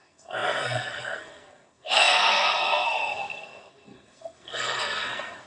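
A person breathing heavily through an open mouth: three long, noisy breaths, each starting sharply and fading off.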